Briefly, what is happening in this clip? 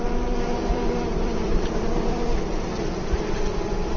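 A honeybee swarm buzzing inside a wooden hive box, many wings humming together in a steady, slightly wavering drone.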